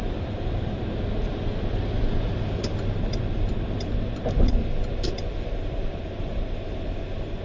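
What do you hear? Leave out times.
Car driving at motorway speed, heard from inside the cabin: a steady low rumble of tyre and engine noise.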